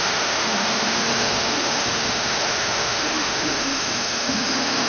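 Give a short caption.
Walkera 4G6S micro electric RC helicopter flying, its motor and rotors whining steadily, the pitch drifting a little as the throttle changes.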